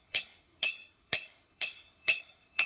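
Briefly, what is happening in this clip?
Axes chopping into a fallen log.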